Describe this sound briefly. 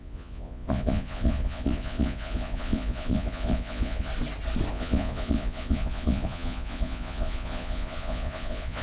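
Wax brush scrubbing dark brown furniture wax into a bare pine top with quick back-and-forth strokes of bristles on wood, stopping briefly a few times.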